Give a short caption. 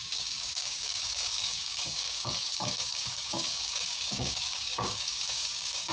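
Sliced onions sizzling as they fry in hot sesame oil, with a wooden spatula knocking and scraping in the pan as they are stirred.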